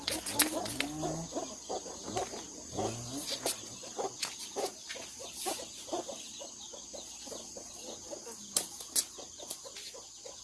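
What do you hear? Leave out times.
Domestic chickens clucking in short calls, with many scattered sharp clicks and taps.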